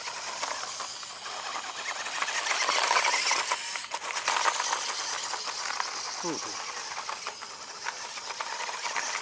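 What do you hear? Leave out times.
Toy-grade RC off-road buggy driving over loose gravel: its small electric motor whirs and the tyres crunch and scatter stones. The sound swells and fades as it speeds up, slows and turns, with a few short breaks where it stops.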